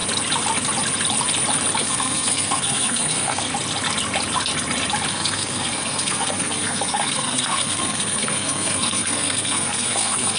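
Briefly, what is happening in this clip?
Aquarium water trickling steadily, with fine crackles throughout.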